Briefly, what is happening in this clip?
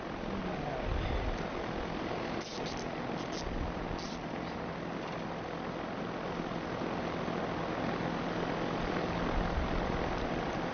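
Steady rushing air noise of a large drum fan running.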